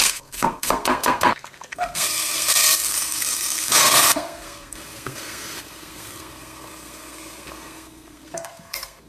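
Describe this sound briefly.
A run of kitchen sounds. First a steady hiss of oil sizzling in a pan.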